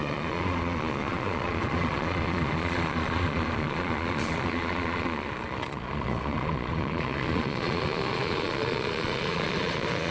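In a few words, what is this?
fire engine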